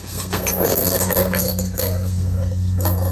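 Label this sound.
cat toy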